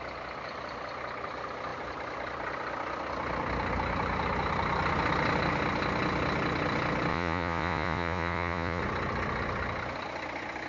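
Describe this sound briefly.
Scania 114 G 380's straight-six diesel engine idling steadily, its level rising and falling as the sound is picked up from different points along the truck.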